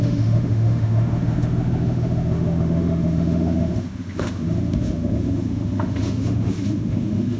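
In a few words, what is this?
car engine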